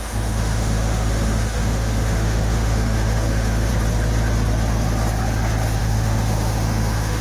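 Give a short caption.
Tractor-driven maize thresher running at a steady speed: a constant low engine drone under an even, noisy hiss from the threshing drum as corn cobs are fed through.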